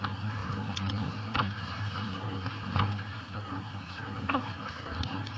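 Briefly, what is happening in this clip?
Water rushing and splashing along the hull of a kayak being paddled through choppy water, with many short sharp ticks scattered throughout.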